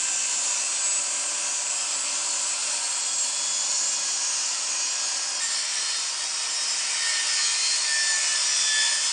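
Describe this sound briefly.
Benchtop table saw running and ripping a board lengthwise into thin strips.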